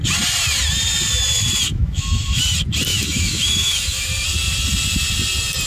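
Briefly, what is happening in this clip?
Power drill running in several bursts, its motor whine rising and falling in pitch as the trigger is worked.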